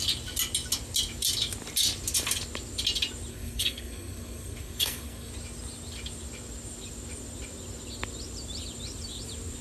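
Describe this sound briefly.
Umbrella cockatoo rousing, shaking out its raised feathers.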